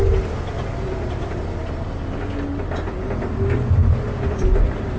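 Diesel city bus driving, heard from inside the cab: a steady engine and drivetrain rumble with a faint whine that comes and goes, and several low thuds, one just after the start and a cluster about four seconds in.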